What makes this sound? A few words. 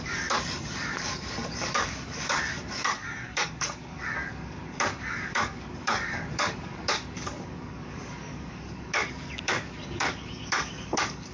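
knocking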